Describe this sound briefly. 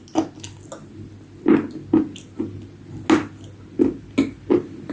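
Crunching bites and chewing of a dry bar of edible blue clay, faint and close.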